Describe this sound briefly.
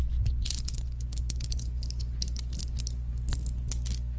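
Fingernails tapping and clicking on the metal body of a condenser microphone, in quick, irregular runs of sharp clicks.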